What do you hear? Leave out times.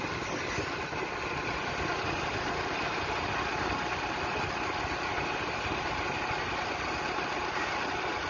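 Engine of a moving road vehicle running steadily at cruising speed, with steady road and wind noise.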